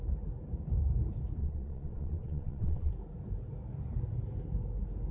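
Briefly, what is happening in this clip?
Road and engine noise inside a moving car's cabin: a steady low rumble, with a few faint clicks now and then.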